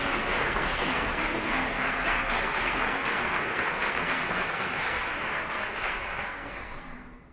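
Audience applauding: steady clapping that fades out near the end.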